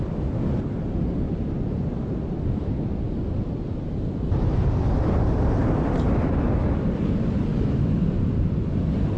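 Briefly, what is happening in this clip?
Ocean surf breaking on a sandy beach, a steady rushing wash, with wind buffeting the microphone. The sound shifts abruptly in level and tone a few times as the shots change.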